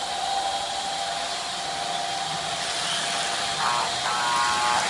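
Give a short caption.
American Flyer S-gauge toy trains with Gilbert Alco PA diesel engines running on the layout: a steady electric hum and whir under the track noise.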